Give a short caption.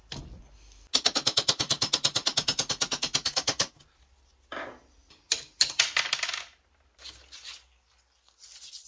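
Power screwdriver with a hex bit backing screws out of a coin-counting machine's metal housing.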